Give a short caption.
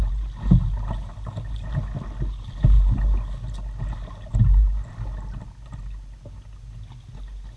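Kayak being paddled, heard through a bow-mounted action camera: irregular low, muffled knocks and water sloshing against the hull with each stroke.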